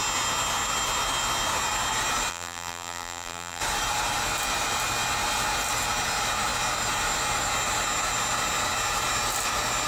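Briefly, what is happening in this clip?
Electric heat gun running steadily, its fan blowing hot air onto a half-inch PVC pipe plug to soften it for shaping.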